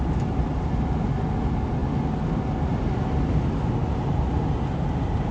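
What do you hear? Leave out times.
Steady road and engine rumble inside a moving pickup truck's cab.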